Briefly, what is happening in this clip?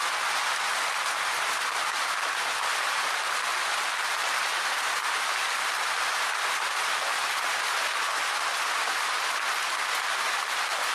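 Gentle rain falling steadily: an even hiss of many small drops, with single louder drop ticks now and then.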